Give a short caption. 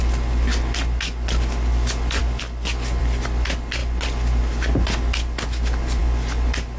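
A Thelema tarot deck being shuffled by hand: the cards slide and slap together in many quick, irregular clicks.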